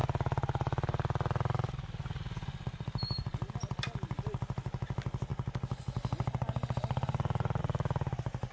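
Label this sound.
motorcycle engine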